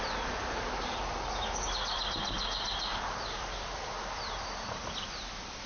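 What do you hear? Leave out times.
Anna's hummingbird's wings humming as it hovers at a feeder.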